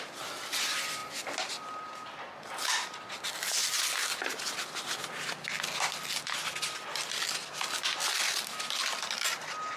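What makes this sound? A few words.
handling noise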